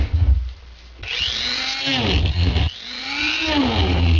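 Dremel rotary tool spinning up about a second in with a rising whine and cutting into the housing of a glow plug controller module, its pitch bending as the bit bites. It drops off briefly near three seconds, then starts again and runs steadily.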